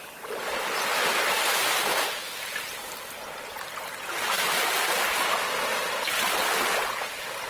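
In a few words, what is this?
waves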